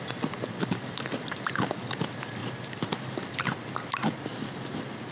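A person chewing food with the mouth closed: irregular soft wet clicks and crunches, the sharpest about three and a half seconds in.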